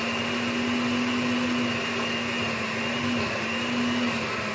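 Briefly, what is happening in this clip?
Osterizer countertop blender motor running, grinding a thick turmeric and whole scotch bonnet pepper paste with little water.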